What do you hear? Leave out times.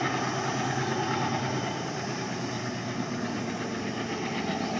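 Diesel locomotive running in the distance, its low engine hum and rumble slowly growing louder.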